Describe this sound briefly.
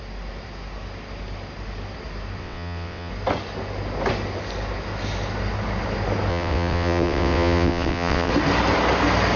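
Two coupled Siemens Desiro diesel multiple units approaching and passing close by.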